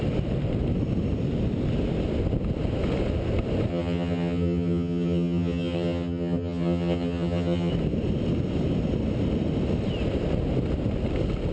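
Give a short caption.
Wind rushing over an action camera's microphone during a fast downhill ski run, mixed with the scrape of skis on groomed snow.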